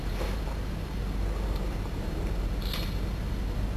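A pocket lighter struck once, a single sharp click about three seconds in, to light a flame for shrinking heat-shrink tubing, over a low steady hum.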